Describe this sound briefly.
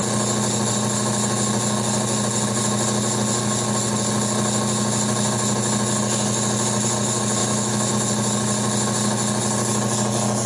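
Taig Micro Lathe II running steadily: an even motor hum with the spindle turning, holding one speed throughout.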